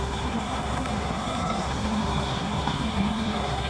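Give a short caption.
Optical lens edger grinding a bevel into the edge of a prescription lens. The steady motor-and-wheel hum has a low pitch that sags and recovers now and then as the turning lens works against the bevel wheel.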